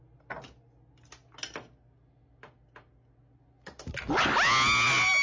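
A few light clicks and knocks, then a person's very loud, high-pitched scream, held on one pitch for about a second and a half and dropping at the end.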